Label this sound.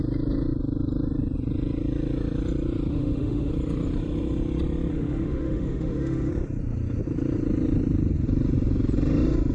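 motorcycle engine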